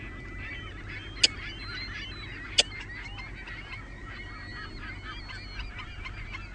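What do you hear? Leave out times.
Many wetland birds calling at once: a dense, continuous chatter of short, overlapping calls.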